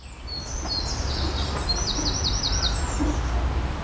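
Outdoor ambience fading in: birds singing high chirps, with a quick run of five down-slurred notes a couple of seconds in, over a steady low rumble.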